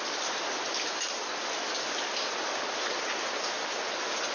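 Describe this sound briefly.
Thin metal plates of a flat-pack folding camp stove clinking and scraping against each other as they are handled and slid in and out of a fabric pouch. There are scattered single clinks.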